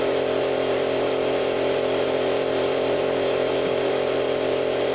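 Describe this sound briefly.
1998 Pontiac Sunfire's 2.2-litre four-cylinder engine running steadily at idle.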